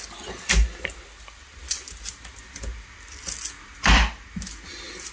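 Kitchen knife working on a raw chicken breast on a wooden cutting board: two sharp knocks on the board, the louder about four seconds in, with faint cutting and handling sounds between.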